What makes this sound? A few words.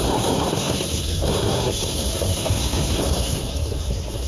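ambient noise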